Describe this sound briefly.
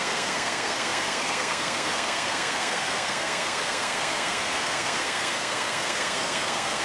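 Large waterfall plunging into a rocky river with white-water rapids below: a steady, unbroken rush of falling and churning water.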